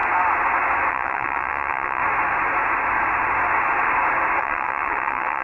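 Steady hiss of a VHF amateur radio transceiver receiving upper sideband on the 144 MHz (2-metre) band: even static with no clear signal coming through.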